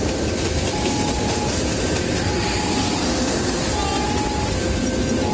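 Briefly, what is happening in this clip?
A railway level-crossing alarm sounds a two-tone high-low chime that repeats steadily.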